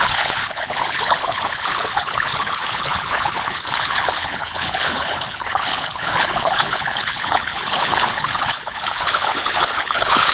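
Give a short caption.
Shallow running water trickling and splashing steadily.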